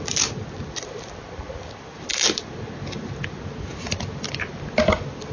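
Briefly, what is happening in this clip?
Hands handling a doll and its clothes: soft fabric rustling and small clicks.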